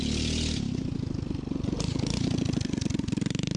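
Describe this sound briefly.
Mini bike with a Harbor Freight Predator single-cylinder engine and torque converter being ridden, the engine note rising and falling with throttle and swelling and fading as the bike circles nearer and farther away.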